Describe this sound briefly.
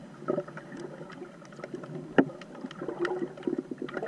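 Water sloshing and gurgling around an underwater camera while snorkeling, with many scattered sharp clicks and a few louder knocks.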